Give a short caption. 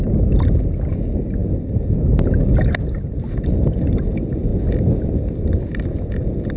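Strong wind buffeting an action camera's microphone, heard as a loud, low rumble that swells and drops with the gusts.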